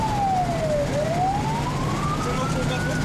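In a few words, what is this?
siren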